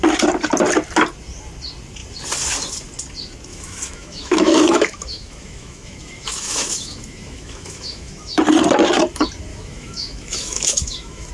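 Water poured from a plastic dipper splashing onto potted plants and soil, in six bursts about two seconds apart, every other one louder.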